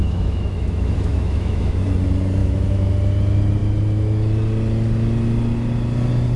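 Morris Minor Traveller's engine pulling under acceleration while driving, a steady hum whose pitch rises slowly from about one and a half seconds in.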